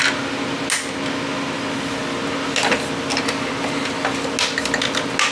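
Scattered sharp metal clicks and clinks from a single-stage reloading press as a primer is pressed back into a brass rifle case and the press handle is worked, over a steady background hum.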